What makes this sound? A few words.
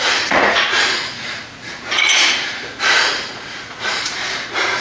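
breathing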